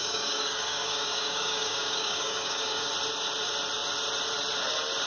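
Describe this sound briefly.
Blade Chroma quadcopter hovering low, its four electric motors and propellers giving a steady hum made of several held tones.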